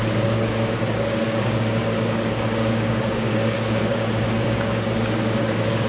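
Steady machine hum: a low drone with a few steady higher tones over a soft hiss, unchanging throughout.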